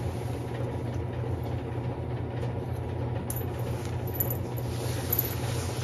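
Steady low mechanical hum of a running space heater's fan, with a light click about halfway through.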